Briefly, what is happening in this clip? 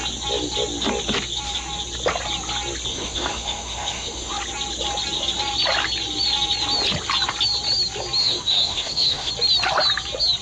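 Frogs and toads calling over a steady high insect drone.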